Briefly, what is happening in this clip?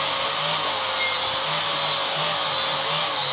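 Makita angle grinder with a flap disc grinding the cutting edge of a steel lawn mower blade, the motor's pitch dipping over and over as the disc bites into the metal.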